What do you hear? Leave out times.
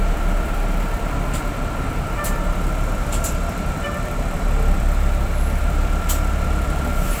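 Engine and road noise inside a moving bus.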